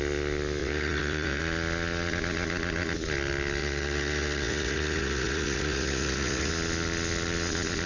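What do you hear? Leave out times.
KTM 390 Duke's single-cylinder engine running loud through an aftermarket full-system exhaust under hard acceleration at road speed. The pitch climbs steadily.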